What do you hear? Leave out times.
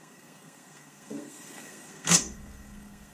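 A dull knock.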